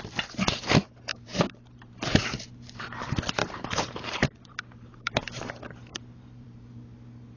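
Handling noise on the camera's own microphone: a dense run of rubbing, scraping and knocking as the camera is gripped, moved and set in place, stopping about six seconds in and leaving a faint steady hum.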